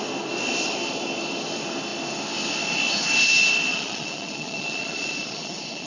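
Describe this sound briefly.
Embraer KC-390's twin turbofan jet engines running as the aircraft passes.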